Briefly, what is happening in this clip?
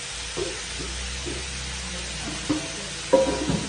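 Dishes being washed by hand at a kitchen sink.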